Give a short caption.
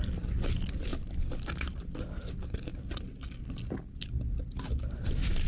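Close-miked eating: a person chewing and biting into crunchy food, with irregular crunches and a few louder, sharper bites scattered through.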